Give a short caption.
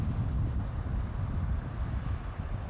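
Low rumble of an Emirates Boeing 777-300ER's GE90-115B turbofans as it climbs away after take-off, with wind noise on the microphone.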